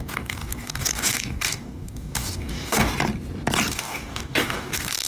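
Crinkling and tearing of a small plastic blind-bag wrapper as it is handled and torn open. It is scattered and soft at first, then dense and loud near the end.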